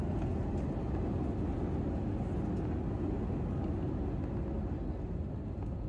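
Inside the cabin of an Airbus A320-family airliner rolling out on the runway after landing, with spoilers up: a loud, steady low rumble of engines, airflow and wheels, easing off slightly towards the end as the aircraft slows.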